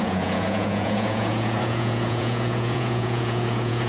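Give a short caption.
Small stationary engine driving a forage chopper, running steadily at speed while green leafy stalks are fed in and shredded.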